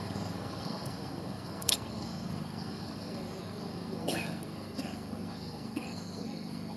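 Outdoor background: a steady low hum with faint, high, thin calls. A few sharp clicks stand out, the loudest about two seconds in and a softer one with a brief tail a little past four seconds.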